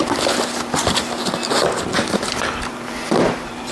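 Cardboard box, plastic wrap and packing material rustling and crinkling as mirrors are unpacked by hand, with sharper knocks where parts are set down on a workbench, the loudest about two seconds in and again near the end.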